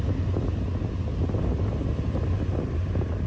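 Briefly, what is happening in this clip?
Diesel engines of excavators, dump trucks and a crawler bulldozer running steadily under load, a constant low drone.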